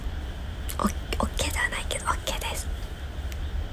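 A woman's voice, quiet and close to a whisper, muttering for a couple of seconds starting about a second in, over a low steady hum.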